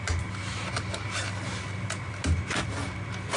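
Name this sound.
guitar hardware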